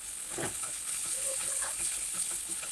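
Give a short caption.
Pieces of meat sizzling steadily in a frying pan on a gas burner.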